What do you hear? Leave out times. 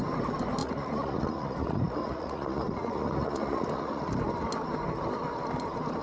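Electric mountain bike riding over loose boulders on a rocky trail: the frame and suspension rattle and the tyres knock on rock, with many short sharp knocks over a steady noisy rumble.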